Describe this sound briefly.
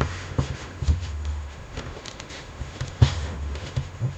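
Hands pressing and sliding a glued piece of card on a desk.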